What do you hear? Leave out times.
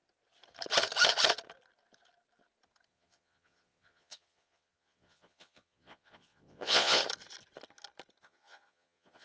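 Airsoft electric rifle firing in short bursts.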